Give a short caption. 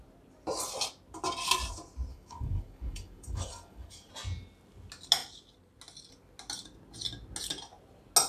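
A metal spoon scraping a spiced masala mix out of a steel bowl and tipping it into a glass jar: an irregular run of short scrapes and clinks.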